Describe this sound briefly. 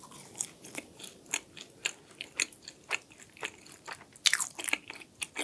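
A person biting and chewing a flaky cronut (croissant-doughnut) close to the microphone: many small crisp crunches and crackles of the layered pastry, coming irregularly throughout.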